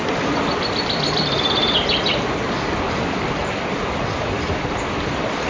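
Steady flow of a small stream's water, with a bird trilling quickly from about half a second to two seconds in.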